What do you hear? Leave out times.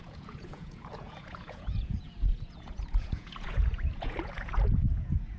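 Shallow muddy water sloshing and splashing in short, irregular bursts as hands grope through it for fish, with a few low thumps.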